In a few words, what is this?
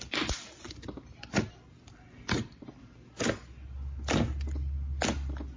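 slime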